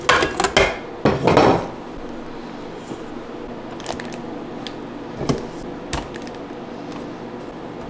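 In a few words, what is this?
mixer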